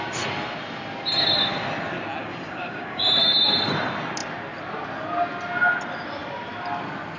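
Big-hall tournament ambience of distant voices, with two referee's whistle blasts from the surrounding mats: a short one about a second in and a louder, longer one about three seconds in.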